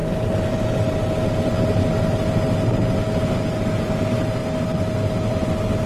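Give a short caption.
Aircraft engine droning steadily, heard from inside the cabin during flight: an even low rumble with a constant whine.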